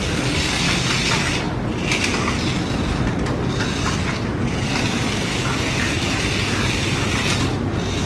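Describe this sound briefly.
Tiny 1:64-scale remote-control toy car's electric motor and gears whirring in short runs as it is driven about, stopping and starting again many times.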